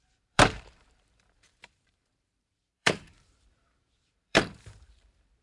heiligenhaus, kettwiger strasse, äste abschlagen
baum zerteilung mit axt im frühjahr 07, mittags
project: :resonanzen - neanderland - soundmap nrw: social ambiences/ listen to the people - in & outdoor nearfield recordings, listen to the people